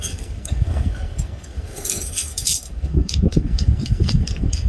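Wind rumbling on the microphone, with a run of quick light clinks and taps over the last two seconds.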